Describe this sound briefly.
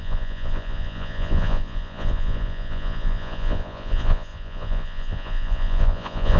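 Mountain bike rolling fast down a dirt trail: wind buffeting the camera microphone over a steady rumble of tyres on dirt.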